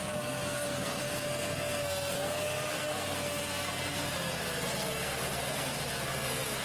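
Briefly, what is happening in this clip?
Diesel engine of a John Deere rubber-tracked dozer running steadily under load as it pushes gravel, with a whine that wavers in pitch.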